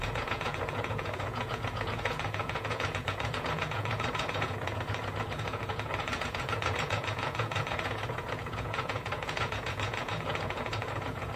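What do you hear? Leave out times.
Wooden spinning wheel running steadily as wool is spun: the wheel, flyer and bobbin whirring with a fast, even run of fine clicks.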